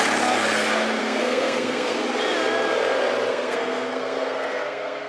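A city bus driving past close by, its engine running with a steady low hum over road noise. The sound fades away near the end.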